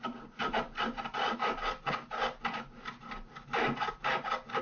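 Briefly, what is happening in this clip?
Wooden scratch stylus scraping the black coating off a scratch-art card in rapid short back-and-forth strokes.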